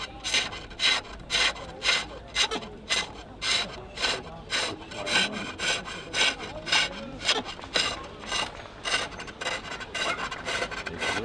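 Gouge cutting a spinning wooden blank on a wooden lathe, a rhythmic series of rasping cuts about two a second.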